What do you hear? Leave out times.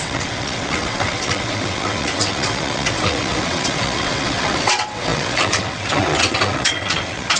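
Nail-making machinery in a workshop running with a steady hum, with irregular sharp metallic clicks and knocks scattered over it.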